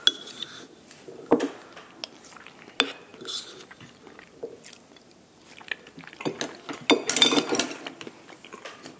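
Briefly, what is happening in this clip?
Eating sounds: biting and chewing food, with chopsticks and cutlery clicking against dishes now and then.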